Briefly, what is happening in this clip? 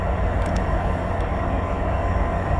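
Six diesel freight locomotives running as they approach and pass.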